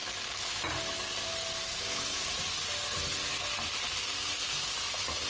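Chopped onion, tomato and green chilies sizzling as they are stir-fried in a nonstick pan, with a spatula scraping and tapping against the pan and one sharper knock about a second in.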